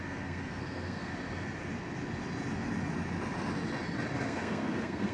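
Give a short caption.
Coal train gondola cars rolling past at close range: a steady rumble of steel wheels on rail with a clickety-clack of the wheels. A thin, steady high wheel squeal runs underneath.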